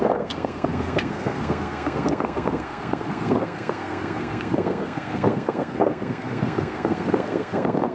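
Heavy earthmoving machinery working: an engine running with many irregular clanks and crunches, and wind buffeting the microphone.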